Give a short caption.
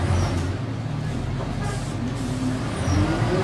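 Volvo B10M bus drivetrain with ZF automatic gearbox heard from inside the cabin, pulling away under power.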